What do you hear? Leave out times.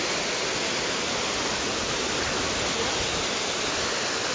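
Waterfall: falling water rushing in a steady, unbroken hiss.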